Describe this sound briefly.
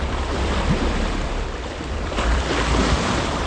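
Small waves washing over a rocky shore, with wind rumbling on the microphone.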